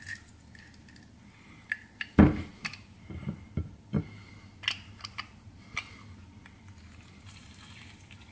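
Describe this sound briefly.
Hand-held metal lime squeezer being handled and reloaded.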